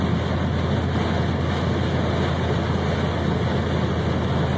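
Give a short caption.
Heavy rain on a car and tyres hissing on a water-covered highway, heard from inside the cabin over a steady low engine drone.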